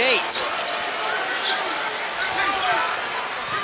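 Basketball arena crowd noise under live play, with the ball bouncing on the hardwood court and short high sneaker squeaks, one sharp squeak about half a second in.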